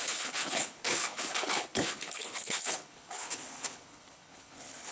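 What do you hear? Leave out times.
Two-button ball mouse for the Amiga being moved about and clicked on a hard surface: two spells of dense, rapid rattling clicks.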